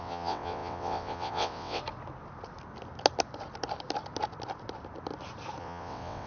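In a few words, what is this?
antenna analyzer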